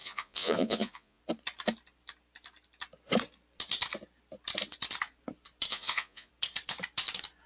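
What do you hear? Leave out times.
Typing on a computer keyboard.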